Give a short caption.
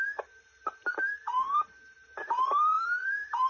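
Phonotrix 88 pocket tape recorder sounding through its speaker as the tape is worked with the transport buttons. Its output comes as a string of whistling glides that rise in pitch, each cut off sharply by a click.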